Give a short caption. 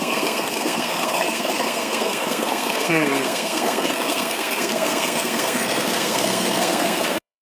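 Water running steadily in an irrigation channel, a continuous rushing hiss with no break.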